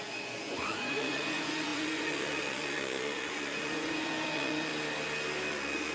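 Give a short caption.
ProTeam commercial upright vacuum cleaner running steadily as it is pushed over carpet.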